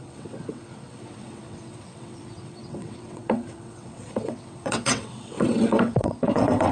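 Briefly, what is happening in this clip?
Irregular knocks, taps and clinks of hand tools and wooden pieces being handled at a workbench.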